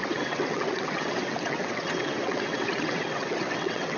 Vassar College, Raymond Avenue, Poughkeepsie, NY, USA - Vassar Farm, fresh snow, sunny afternoon, water trickling under thin ice downstream from beaver dam
Standing on a boardwalk above a stream and swampy area created by a beaver dam, thin ice with water trickling below